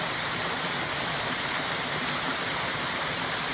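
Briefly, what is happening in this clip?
Small waterfall: creek water spilling over a mossy rock ledge and splashing into the shallow pool below, a continuous, even rush of falling water.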